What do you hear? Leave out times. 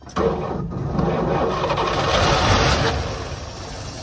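1954 Chevrolet truck's straight-six engine being started after sitting for years.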